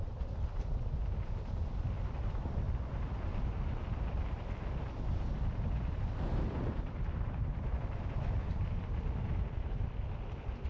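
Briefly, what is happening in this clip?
Wind buffeting the camera microphone as a mountain bike rides down a rough, rocky trail, with the bike rattling over the ground.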